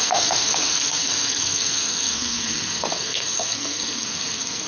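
Potatoes sizzling in hot oil in a kadai: a steady hiss that slowly dies down, with a few sharp clicks near the start and again about two and a half seconds in.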